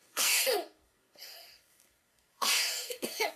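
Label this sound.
cough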